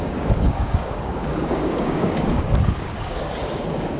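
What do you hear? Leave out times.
Wind buffeting the microphone with a fluctuating low rumble, over sea waves washing against rocks.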